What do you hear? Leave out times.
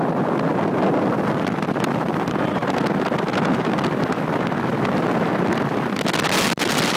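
Wind buffeting the microphone over the steady rush of a motorboat running across open water.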